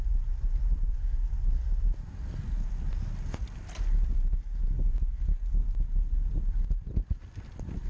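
Wind buffeting the microphone of an action camera mounted on a moving bicycle: a loud, gusty rumble that eases twice for a second or two.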